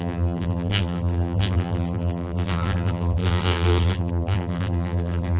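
Slurping spicy mixed buckwheat noodles, with one long, loud slurp about three and a half seconds in, and a few sharp clicks of chopsticks against a stainless steel bowl earlier on.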